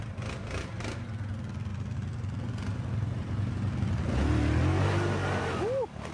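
Yamaha Grizzly ATV engine working under load in deep mud, revving harder and louder from about four seconds in, then dropping off suddenly about six seconds in.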